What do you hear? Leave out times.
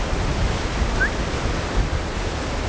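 Strong wind blowing across the microphone: a steady rushing hiss over a low, fluttering buffet.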